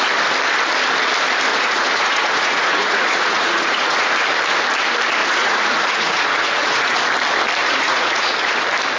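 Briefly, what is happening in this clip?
An audience of children and adults applauding. The clapping breaks out all at once and keeps up at a steady level.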